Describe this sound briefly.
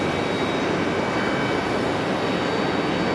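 Boeing 767 twin-engine jet airliner on final approach, a steady engine rumble with a faint high whine over it.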